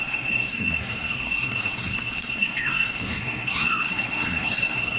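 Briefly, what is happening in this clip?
Insects droning without a break as a steady high-pitched whine.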